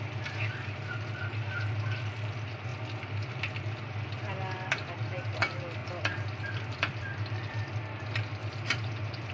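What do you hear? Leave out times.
Saba banana strips deep-frying in hot oil in a metal wok, a steady bubbling sizzle over a low hum, with scattered sharp crackles.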